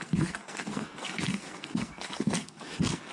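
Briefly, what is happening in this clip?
Boots crunching through fresh snow on a wooden plank boardwalk, a steady run of footsteps at walking pace.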